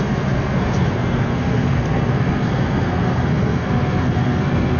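Steady low mechanical hum of running machinery, with a few faint light taps.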